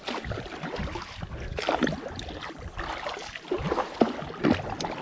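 Kayak paddle strokes: a double-bladed paddle dipping and splashing in river water in quick, irregular strokes, with a few sharper knocks.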